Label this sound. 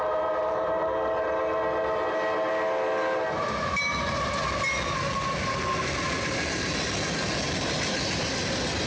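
freight train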